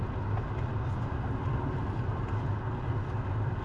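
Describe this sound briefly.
Steady low rumble of wind and road noise on a bicycle-mounted GoPro while riding.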